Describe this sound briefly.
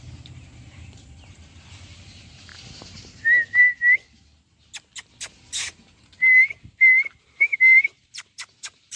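A person whistling short, clear, slightly bending notes in twos and threes, with sharp clicks in between, calling the Rottweiler puppy.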